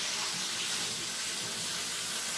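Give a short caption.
Giessbach Falls waterfall pouring down close by.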